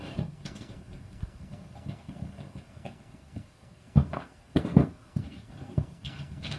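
Small metal clicks and rattles of screws being undone and expansion-slot cover plates being taken out of a Silverstone RVZ03 PC case, with a few louder knocks a little past halfway.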